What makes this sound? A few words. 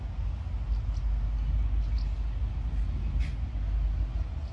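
wind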